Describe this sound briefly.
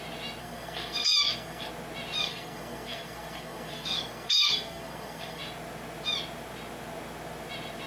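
A finch calling.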